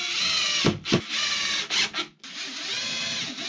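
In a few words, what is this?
impact driver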